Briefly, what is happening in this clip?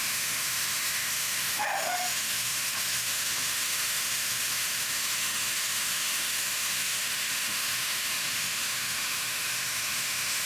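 Ground beef frying with onion, garlic and tomato in a hot pan, a steady sizzle.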